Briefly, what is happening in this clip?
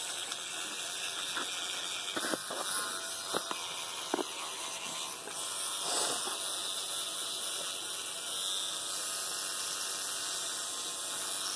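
Electric toothbrush running in a capuchin monkey's mouth, a steady buzz with a few short knocks.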